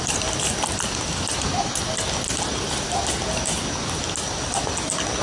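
A dog chewing and crunching pieces of raw cucumber: quick, irregular crisp crunches and wet mouth clicks.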